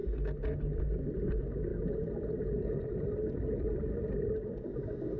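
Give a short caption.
Heard underwater.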